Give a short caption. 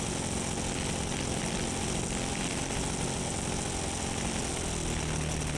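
Engine of a 30% scale Peakmodel Yak 54 radio-controlled aerobatic plane, heard from a camera on board.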